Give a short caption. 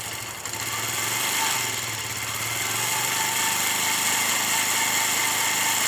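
Honda CD 70 motorcycle's small single-cylinder four-stroke engine running on a test after a front sprocket repair.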